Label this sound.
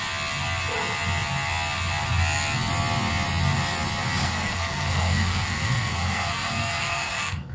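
hair trimmer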